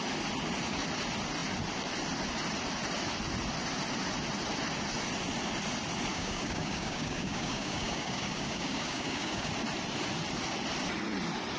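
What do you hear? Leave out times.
Heavy gush of pumped canal water pouring from a wide outlet pipe into a brick tank, a loud continuous rushing splash. Underneath it runs the old black diesel engine driving the pump.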